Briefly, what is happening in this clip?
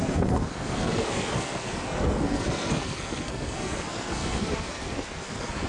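Strong wind buffeting the camcorder microphone in uneven gusts, over the wash of waves on a shore.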